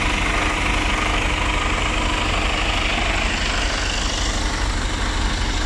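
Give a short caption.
Mercedes Actros 2548 tractor unit's 480 hp Euro 6 straight-six diesel idling steadily, a low even rumble.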